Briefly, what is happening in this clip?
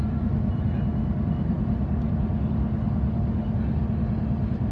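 Steady low rumble of vehicle and engine noise.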